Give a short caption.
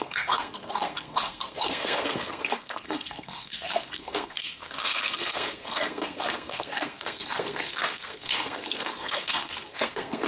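Close-miked chewing of crispy fried chicken and pickled radish: dense crackling crunches of the fried batter with wet mouth sounds, in a few louder bouts.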